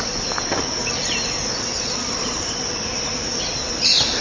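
Insects trilling in one steady high-pitched drone from the trailside vegetation, with a short higher chirp about four seconds in.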